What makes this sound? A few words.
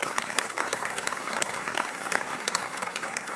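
applause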